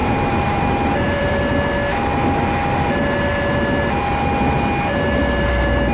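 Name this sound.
crossing alarm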